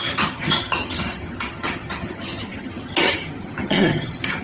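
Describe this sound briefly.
Metal parts of a Hunter Pacific Aurora ceiling fan clinking and clanking as they are handled and fitted together during assembly, in irregular clusters of knocks with a few brief metallic rings.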